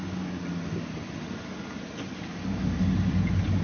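Kubota DC70 Pro combine harvester's diesel engine running steadily with a low drone while cutting rice. About two-thirds of the way in, a louder low rumble comes in on top.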